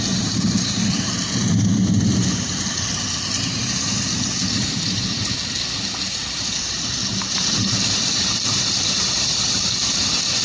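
A Housbay white noise machine's thunderstorm track playing through its small speaker: a steady rain hiss with a low rumble of thunder about one and a half seconds in. About seven seconds in there is a click and the sound changes to a brighter, steady hiss.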